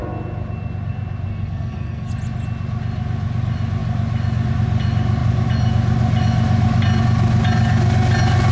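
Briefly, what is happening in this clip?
Diesel freight locomotive's multi-note air horn sounding in several blasts.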